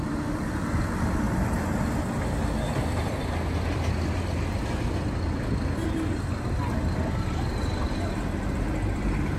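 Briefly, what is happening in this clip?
Tractor engines running as tractors drive past one after another, mixed with passing car engines. The pitch of the engines rises and falls as they pass.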